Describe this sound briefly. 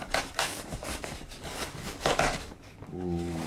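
Packing tape being peeled off a cardboard box and the cardboard flaps pulled open: a string of short crackling rips.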